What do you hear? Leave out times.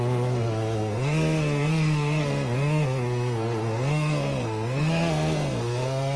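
Stihl Magnum chainsaw cutting into a large tree trunk, the engine speed rising and falling over and over as the bar works through the wood.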